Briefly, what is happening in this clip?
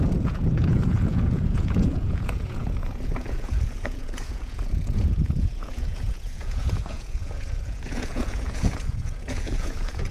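Wind buffeting the camera microphone on a downhill mountain-bike descent, over a constant run of clicks, knocks and rattles from the Giant Reign full-suspension bike's chain and parts and its tyres on a rocky, leaf-covered dirt trail.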